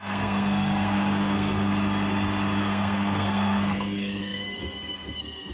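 Hoover Dynamic washing machine spinning with a steady hum and rush; about four seconds in the motor cuts out abruptly and the drum coasts down with a slowly falling whine. The spin being halted is the sudslock, the machine stopping the spin because it detects too many suds.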